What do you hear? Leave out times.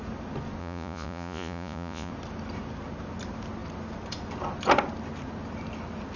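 Steady low hum and hiss with scattered small clicks and knocks as a bottle and food are handled on a table.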